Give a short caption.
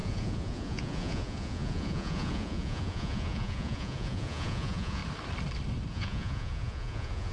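Heavy wind rushing over the microphone while skiing downhill, with a hiss of skis on snow swelling and fading several times.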